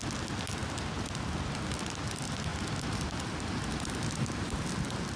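A wood campfire crackling with sharp, irregular pops and one much louder pop about half a second in.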